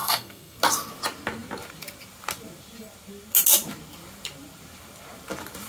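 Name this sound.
sewing machine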